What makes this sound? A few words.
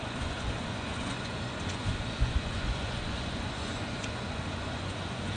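vehicle engine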